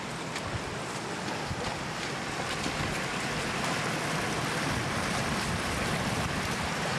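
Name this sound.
running water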